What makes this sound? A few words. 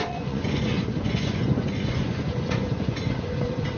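electromagnet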